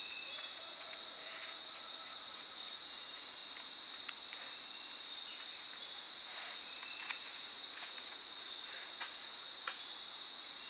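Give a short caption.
Night-time rainforest insect chorus of crickets or katydids.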